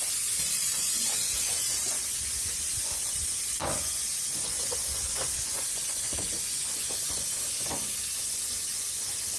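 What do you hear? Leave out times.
Washing machine parts being handled during disassembly.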